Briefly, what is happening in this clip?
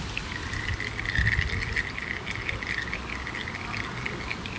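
A thin stream of black used engine oil trickling and dripping from a cultivator's open drain hole into oil already pooled in a plastic container.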